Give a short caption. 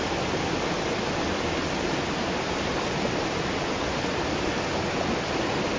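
Small waterfall pouring over rock into a plunge pool: a steady rushing of falling and splashing water.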